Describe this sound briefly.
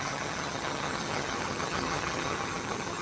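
1994 Case IH 7220 Magnum tractor's six-cylinder turbo diesel running steadily, warmed up after about ten minutes of running, with a smooth, even hum.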